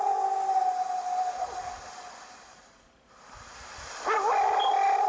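A long howl held on one steady pitch fades out with a downward slide about two seconds in. A second howl starts near the end with a brief upward sweep, then holds steady. The recordist presents it as a possible Bigfoot.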